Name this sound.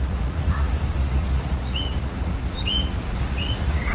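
bird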